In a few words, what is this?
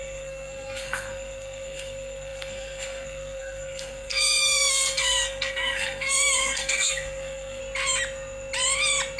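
shrike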